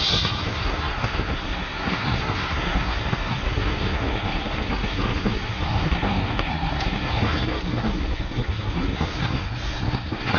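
Wind buffeting the microphone of a rider moving fast on a road, a steady heavy low rumble with a few short knocks near the end.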